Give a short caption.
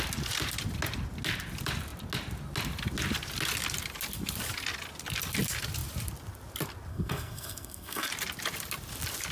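Hafted ground-stone axe chopping into the trunk of a young black walnut sapling.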